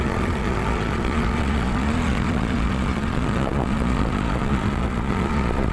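Motorbike engine running at a steady pace while riding, with road and wind noise.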